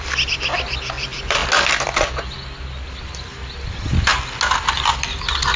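Hard plastic toy trains being handled and put down, giving a scattered series of clicks and knocks, over a steady low hum.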